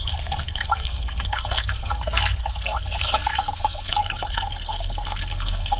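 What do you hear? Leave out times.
Water trickling and pouring with a steady patter of drips.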